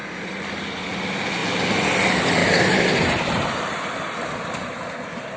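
A van passing on an asphalt road, its engine and tyre noise swelling to loudest about two and a half seconds in, then fading as it drives away.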